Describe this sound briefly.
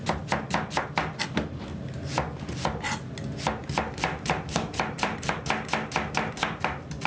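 Chef's knife slicing onions on a plastic cutting board.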